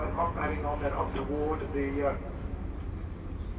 Silverstone Circuit, Towcester, UK - british motorcycle grand prix 2019 ... moto three ... q2 ...
british motorcycle grand prix ... moto three ... qualifying two ... and commentary ... copse corner ... lavalier mics clipped to sandwich box ...
England, UK, 24 August